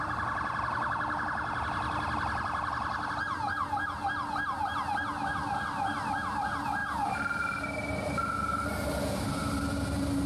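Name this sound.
siren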